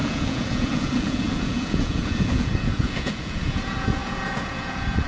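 Kereta Api Indonesia passenger train running away along the track, a low rumble that slowly fades as it recedes.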